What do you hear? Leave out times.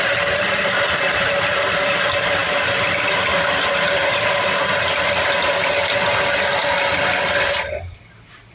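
Toilet tank refilling through a new universal fill valve: a steady rush of water with a faint steady tone under it, running evenly with no pulsing.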